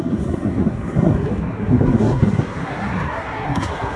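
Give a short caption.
Wind buffeting the microphone over the running of a Prestige 450's Volvo Penta IPS 600 diesel pod drives as the yacht is manoeuvred into its slip by joystick.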